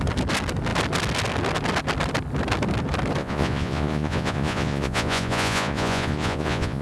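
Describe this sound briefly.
Wind buffeting the microphone of a handlebar-mounted camera on a motorcycle under way, with the motorcycle's engine droning steadily underneath.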